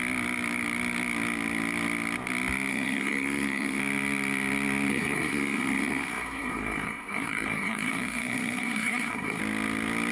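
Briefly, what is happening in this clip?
Dirt bike engine running under load, its pitch rising and falling as the throttle is worked.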